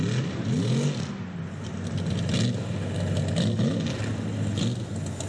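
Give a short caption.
Mega truck engine revving hard through deep mud, pitch repeatedly rising and falling, over a constant rush of tyres churning and throwing mud.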